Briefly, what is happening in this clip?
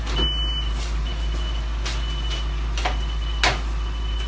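Kitchen handling noises: several clicks and knocks as things are moved about.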